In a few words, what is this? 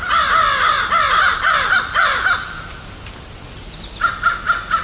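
crow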